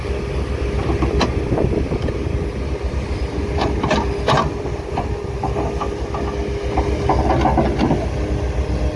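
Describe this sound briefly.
Takeuchi TB290 amphibious excavator working: its diesel engine runs steadily with a steady hum as the bucket cuts and dumps peat sods. Scattered knocks and clanks come from the bucket and tracks.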